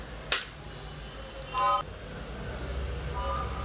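A single sharp knock about half a second in, fitting a piece of fish set down in a clear plastic tray, over a low steady hum; two brief, faint high-pitched sounds follow.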